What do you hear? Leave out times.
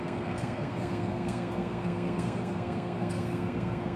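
MTR M-train doors opening at a station stop.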